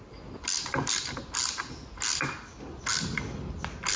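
Short metallic clicks and rasps, about two a second and unevenly spaced, as a grease nipple is threaded and tightened into the hub of a mower's large steel drive gear.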